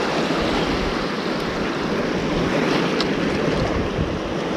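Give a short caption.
Small waves washing and breaking over a rocky shore platform, with wind buffeting the microphone.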